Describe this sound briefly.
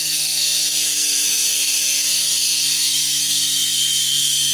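Pancake electric motor running steadily, its spinning disc rotor giving a constant hum over a high hiss.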